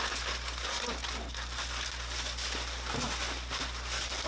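Brown kraft packing paper being crumpled and rustled by hand while unpacking a shipping box, a continuous run of irregular crinkles.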